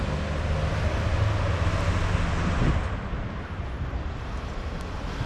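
City street traffic: a steady low rumble of cars moving through the intersection, easing off a little about halfway through.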